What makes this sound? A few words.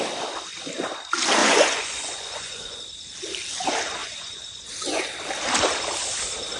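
water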